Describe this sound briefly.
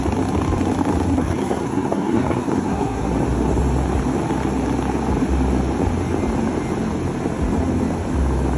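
The Dubai Fountain's water jets spraying high and crashing back into the lake: a loud, steady rushing with a low, uneven rumble beneath.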